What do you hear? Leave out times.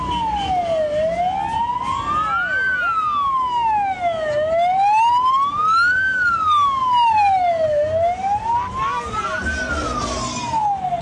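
Vehicle siren wailing.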